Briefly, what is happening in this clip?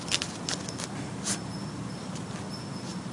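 Patterdale terrier puppy digging and rooting with its nose in loose sand: faint, irregular scratches and rustles with a few sharper clicks.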